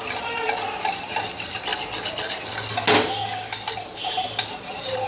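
A small wire whisk stirs thin pearl millet porridge in a stainless steel pan, its wires scraping the metal, with one sharp knock against the pan about two and a half seconds in. The porridge is kept moving on a low flame so that it does not form lumps.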